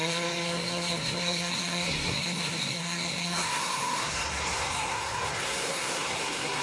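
Electric chainsaw spinning up with a rising whine, then running at a steady pitch as it cuts into a thick vine root.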